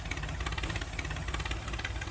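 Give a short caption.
Tractor engine running at a steady, rhythmic chug.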